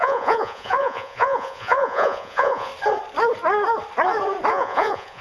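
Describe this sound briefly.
A pack of English hounds baying together, loud and without a break, their barks overlapping. The dogs are barking treed at the foot of a tree, the sign that they have the bear up it.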